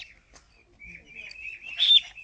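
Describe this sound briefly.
Young chicks peeping in a quick, continual run of short high chirps.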